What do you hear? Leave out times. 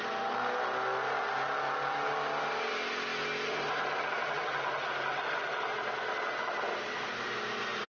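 Mercedes-Benz GLC with a pop-and-bang ECU tune, its engine revved repeatedly from the exhaust while stationary, rising and falling in pitch, with bursts of crackle between the revs.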